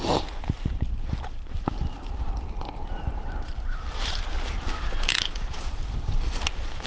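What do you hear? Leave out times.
Dry brush and leaf litter rustling and crackling as the camera is handled among dead branches, with a low rumble of handling or wind on the microphone.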